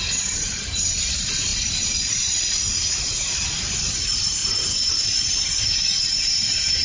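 Double-stack intermodal freight cars rolling slowly past with a continuous low rumble, their steel wheels squealing in several high, steady tones.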